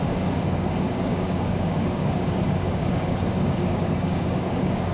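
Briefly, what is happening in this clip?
Air conditioner running steadily: an even low hum under a constant rush of fan noise, with no changes.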